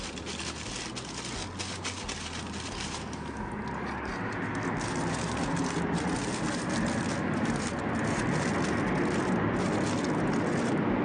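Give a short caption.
Steady crackling hiss with many small clicks from the smoker, as foil-wrapped picanha is handled on the hot grate over glowing coals.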